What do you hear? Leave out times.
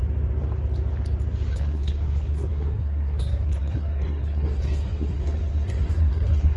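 Eating sounds: fingers mixing rice and curry on steel plates and mouths chewing, heard as scattered small clicks and squishes over a steady low hum.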